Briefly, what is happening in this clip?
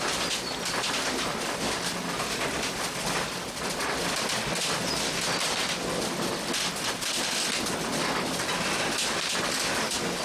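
Heritage railway carriage running along the track: a steady running noise with irregular clanks and rattles.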